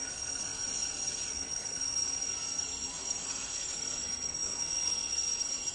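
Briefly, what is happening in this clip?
Bardons & Oliver automatic tube cut-off lathe running through its cut-off and chamfering cycle.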